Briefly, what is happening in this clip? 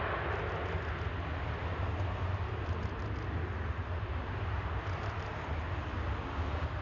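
Airbus A380's Rolls-Royce Trent 900 turbofans running at taxi power: a steady low jet rumble with a broad rushing noise.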